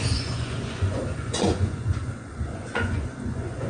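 Two light knocks of metal kitchen utensils against cookware, about one and a half seconds in and again near three seconds, against quiet kitchen background.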